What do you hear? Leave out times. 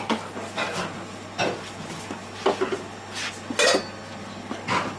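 A spoon clinking and scraping against a dish while a dog's food is stirred and served, in irregular clinks and knocks.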